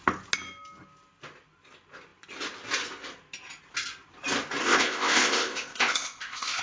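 A few sharp kitchenware clinks, one ringing on briefly, then a dense clatter as cut potato pieces are tipped from a bowl into a steel pot of broth from about four and a half seconds in.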